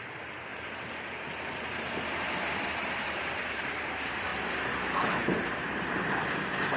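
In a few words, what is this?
aircraft engine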